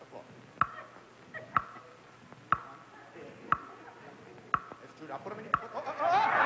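Big stunt countdown clock ticking loudly, about once a second, as the timed stunt runs. About five and a half seconds in, a studio audience bursts into laughter that carries on to the end.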